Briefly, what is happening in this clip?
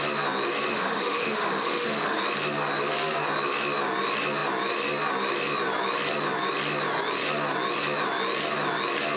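Handheld power sander with a stripping disc, running continuously against a steel car fender to strip old primer and filler down to bare metal. Its pitch wavers a little as it is pressed and moved over the panel.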